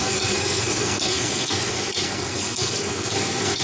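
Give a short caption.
Sliced mushrooms sizzling in a stainless steel wok.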